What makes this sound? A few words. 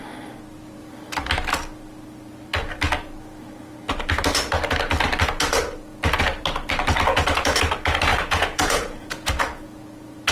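keyboard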